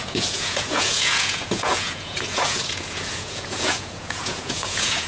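Rubber grooming brush stroking through a cat's fur: soft repeated rustling swipes with a few small clicks.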